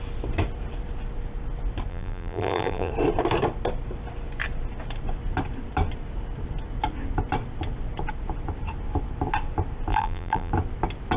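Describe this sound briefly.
Raw chicken pieces cooking in hot oil in a frying pan: sparse, irregular crackling pops.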